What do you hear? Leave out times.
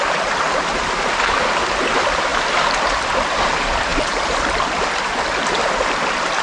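A small spring creek running over its stony bed, a steady watery hiss.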